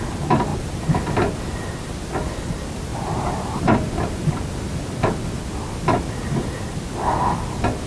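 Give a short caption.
Open-end wrenches clicking and knocking irregularly against the gas line fitting of an Atwood RV furnace as the line is being loosened, about a dozen sharp metal taps.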